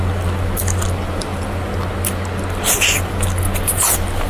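Close-miked chewing and mouth smacks on a soft, sticky dessert: scattered wet clicks, the loudest about three and four seconds in, over a steady low hum.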